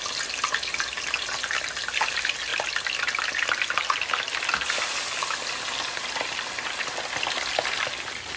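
Hot oil sizzling and crackling around whole tilapia frying in a roasting pan. The crackling grows louder and busier about three and a half seconds in as a second fish is lowered into the oil.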